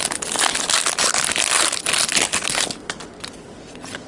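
A trading-card pack wrapper crinkling and tearing as it is ripped open by hand, in a dense run of crackles that dies away about three seconds in.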